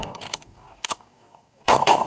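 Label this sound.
pistol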